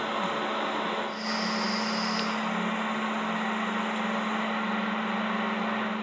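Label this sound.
electrical hum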